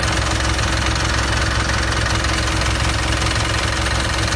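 Mitsubishi Triton's 4D56 four-cylinder common-rail turbo-diesel idling steadily with the oil filler cap off. The mechanic suspects the engine is tight and close to seizing, as little oil is thrown up at the open filler.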